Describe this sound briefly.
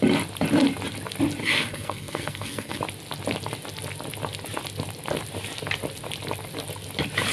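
A utensil scraping and knocking against a frying pan at irregular intervals as the cooked bitter melon stir-fry is scooped out of the pan, over a faint sizzle.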